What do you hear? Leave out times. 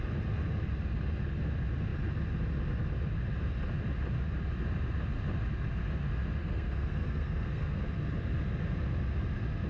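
Motorcycle running at a steady cruising speed, its engine drone mixed with heavy wind rush on the microphone.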